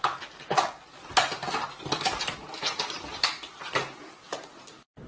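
Plastic cat flap clattering and banging over and over as a heavy cat struggles through it, with strong knocks about twice a second and smaller rattles in between. The noise cuts off suddenly near the end.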